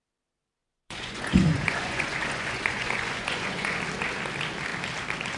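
About a second of silence, then an audience applauding: many hands clapping steadily.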